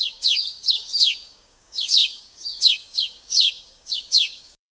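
Sparrow chirping: a series of about eight short, high chirps, each sweeping downward in pitch, irregularly spaced and cutting off suddenly near the end.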